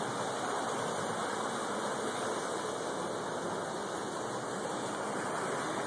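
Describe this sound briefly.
Creek water rushing through a narrow sandstone gorge: a steady, even rush.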